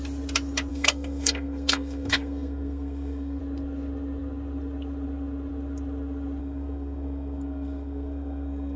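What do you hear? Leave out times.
Sharp clicks and ticks of metal tweezers and fingers peeling protective film tapes off a new iPhone 11 replacement screen.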